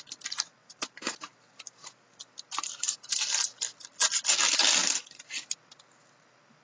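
A stack of trading cards in plastic sleeves and toploaders being shuffled and flipped through by hand. It is a run of plastic clicks and scraping that grows busiest in the middle and stops about five and a half seconds in.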